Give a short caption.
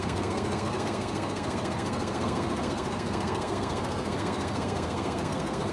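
Multi-head computerized embroidery machine running steadily, its needles stitching thread into velvet at a fast, even rhythm.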